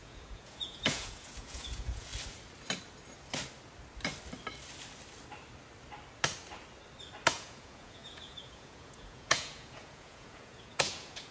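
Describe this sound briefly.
Machete chopping a green sapling and trimming branches off the pole.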